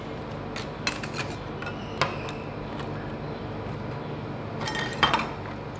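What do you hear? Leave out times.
Metal spatulas and a small knife chopping chocolate candies on a frosted ice-cream cold plate: scattered sharp clicks and taps of steel striking the plate.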